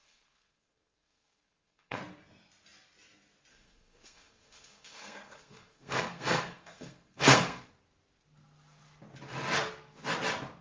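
Hand-formed sheet-metal gas tank panels being handled on a steel workbench: a knock about one and a half seconds in, then scraping and rubbing of metal on metal and several sharp clanks, the loudest a little past the middle.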